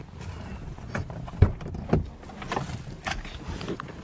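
Low rumble inside a car with a string of irregular knocks and clicks, the loudest about one and a half seconds in and another about two seconds in.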